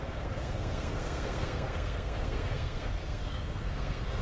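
Steady wind buffeting on the microphone over a low rumble.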